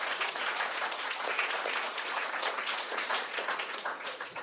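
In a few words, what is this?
applause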